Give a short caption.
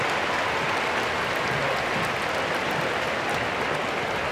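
Large arena crowd applauding, the applause slowly dying down.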